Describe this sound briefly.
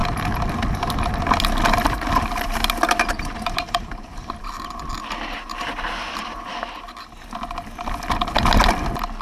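Mountain bike ridden over rough dirt and grass: continuous drivetrain and chain rattling and ticking.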